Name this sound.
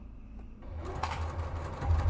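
sewing machine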